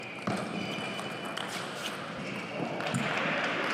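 Celluloid-type table tennis ball struck by rackets and bouncing on the table in a short rally: a few sharp clicks, the loudest about half a second in as the serve is hit, more near the middle and one about three seconds in.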